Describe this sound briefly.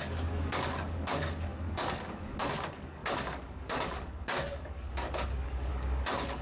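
A steel pry bar forced against the lock of an Xpanda steel security gate.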